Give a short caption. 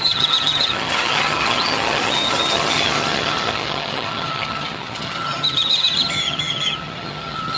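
Birds chirping outdoors.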